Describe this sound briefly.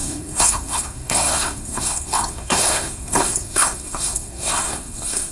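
Wooden spatula stirring and scraping dry semolina and grated coconut around a kadhai as they are dry-roasted.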